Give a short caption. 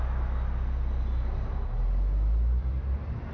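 Heavy truck driving over a gravel road: deep, steady engine and drivetrain rumble with knocks and rattles from the bumps.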